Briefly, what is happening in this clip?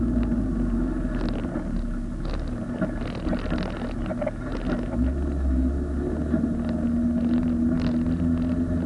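Honda Civic engine running at low revs, heard from inside the cabin as the car rolls slowly, with many short clicks and rattles throughout.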